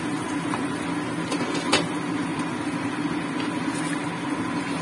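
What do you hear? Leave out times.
Steady hum of a running kitchen appliance, with a few light clicks of a wooden spatula against the wok as the curry is stirred.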